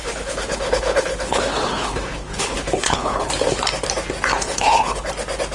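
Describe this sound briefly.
Tongue licking honey off a small glass plate, close-miked wet mouth sounds, over the quick, even scratching strokes of a coloured pencil shading on paper.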